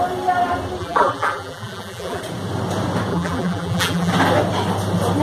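People talking in the background, with a steady low hum underneath and a few short knocks, the sharpest a little after a second in.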